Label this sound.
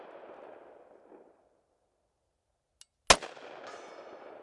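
pistol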